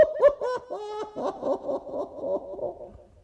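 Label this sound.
laughter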